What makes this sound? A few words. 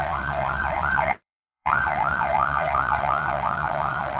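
siren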